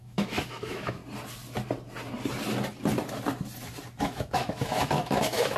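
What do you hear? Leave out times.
Irregular clicks, light knocks and rustles of paper and plastic being handled on a desk, over a steady low hum.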